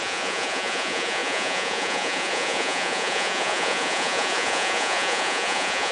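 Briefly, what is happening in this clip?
Heavy storm surf from a typhoon breaking and churning against a rocky shore and sea cliff: a steady rush of water noise that swells and eases slowly.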